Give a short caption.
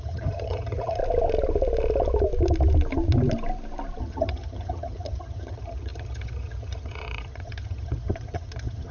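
Muffled underwater sound through a GoPro's waterproof housing: a steady crackle of small clicks and water movement.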